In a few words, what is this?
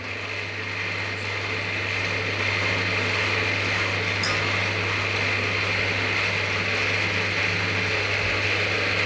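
milling machine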